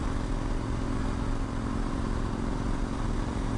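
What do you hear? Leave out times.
Suzuki V-Strom 1000's V-twin engine running steadily at highway speed under heavy wind rush on the microphone.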